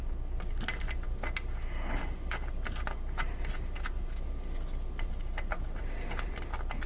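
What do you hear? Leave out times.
Scattered light metallic clicks and taps of a hand tool and the threaded governor cap being worked back onto a 12-valve Cummins P-pump injection pump, over a steady low hum.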